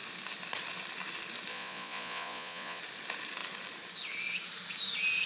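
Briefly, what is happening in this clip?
Burning lump charcoal crackling, and the leaf-wrapped mackerel under it sizzling in a cast-iron skillet.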